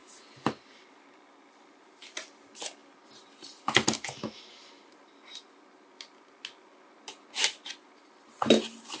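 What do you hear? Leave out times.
A cardboard eyeglasses box and its white paper wrapping being handled and unwrapped: scattered taps, scrapes and paper rustles.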